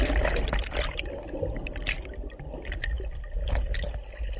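Creek current heard with the microphone underwater: a muffled, churning rush of flowing water and bubbles with a heavy low rumble and scattered sharp ticks.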